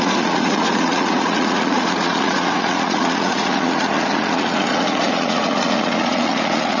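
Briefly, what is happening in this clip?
Force Orchard DLX small diesel tractor engine running under load as it drives a rotavator through soil, the rotavator blades churning the earth.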